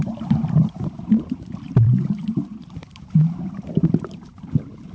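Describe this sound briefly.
Muffled underwater noise from a camera held beneath the surface: low rumbling and sloshing of water that comes in uneven surges.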